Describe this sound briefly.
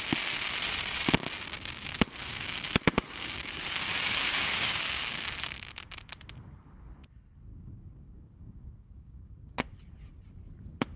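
Mars Pyrotechnics 'The Godfather' consumer firework cakes firing.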